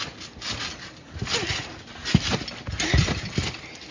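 Trampoline being bounced on: irregular thumps of feet and body landing on the mat, with the springs clanking, the heaviest landings a little after two seconds and around three seconds in.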